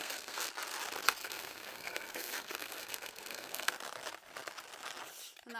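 Inflated latex twisting balloons rubbing and crinkling against each other as they are squeezed and twisted by hand, with a sharp click about a second in.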